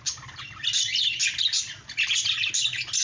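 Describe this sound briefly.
A group of budgerigars chirping and warbling. A few scattered calls open the sound.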